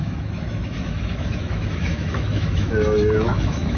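A steady low rumble of machinery runs throughout. About three seconds in, a short pitched sound like a brief voice cuts across it.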